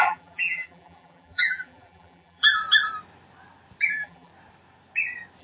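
Dog piano app playing short, high-pitched dog-bark notes one at a time, about eight of them at roughly one a second, with two close together about two and a half seconds in.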